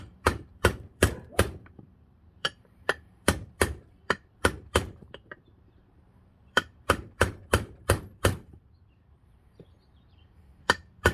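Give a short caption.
Hammer tapping a new bearing down into its bore in a scooter transmission case.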